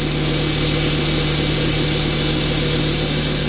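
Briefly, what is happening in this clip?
MotionCat TC650E CNC wood lathe running and turning a wooden spindle, a steady motor hum throughout.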